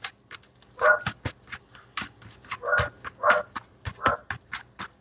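A dog barking, several short barks spaced through a few seconds, with sharp clicks in between.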